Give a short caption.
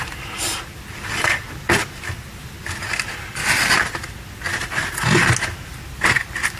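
Paper origami infinity cube being flipped over and over by hand.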